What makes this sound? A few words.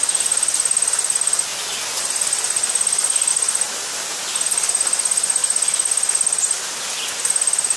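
insect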